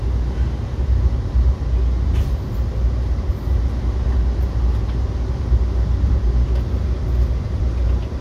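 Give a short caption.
Steady low rumble of an Amtrak Heartland Flyer passenger train rolling along the track, heard from inside the coach, with a few faint ticks.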